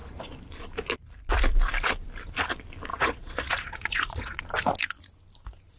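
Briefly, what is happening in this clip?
A person chewing food close to the microphone: many small crunches and wet mouth clicks, broken by a few short pauses.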